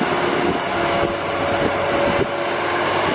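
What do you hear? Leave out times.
Cummins six-cylinder turbo diesel engine of a self-propelled crop sprayer running.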